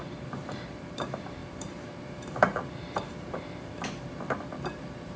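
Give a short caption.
Hands mixing and rubbing coarse wheat flour and oil in a glass mixing bowl: faint, irregular light clicks and taps against the glass.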